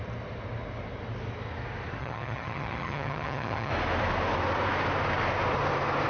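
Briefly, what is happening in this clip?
ÖBB class 2143 diesel-hydraulic locomotive running steadily under power as it hauls its train past.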